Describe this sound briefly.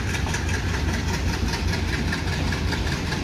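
Alco diesel locomotive's engine running as it hauls a loaded covered-wagon freight train past, with the rumble and clatter of the wagons' wheels on the rails.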